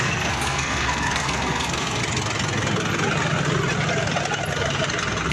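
Tracked armoured vehicle driving past at close range, its engine running steadily with a dense rattle over it.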